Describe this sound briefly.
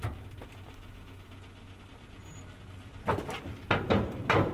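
Wood-fired maple sap evaporator burning with a steady low rumble.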